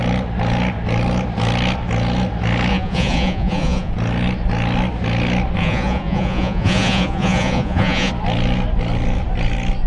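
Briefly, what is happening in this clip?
Vintage Farmall farm tractor engine running at a steady idle.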